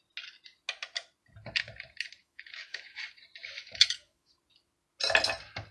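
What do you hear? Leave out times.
Hands working the metal fittings of a small hobby lathe to free a freshly turned balsa float: irregular clicks, light knocks and rustling, with no motor running.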